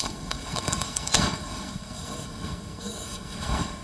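A marker pen on a whiteboard. There are a few sharp clicks and taps, the loudest about a second in, and two brief faint scratchy strokes around one and a half and two and a half seconds in as a double line is drawn.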